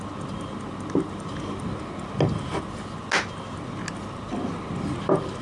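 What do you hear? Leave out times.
Mechanical 17-jewel Swiss pocket watch ticking steadily.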